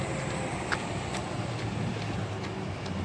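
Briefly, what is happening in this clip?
Steady low engine hum of road traffic, with scattered light ticks of footsteps on a concrete path.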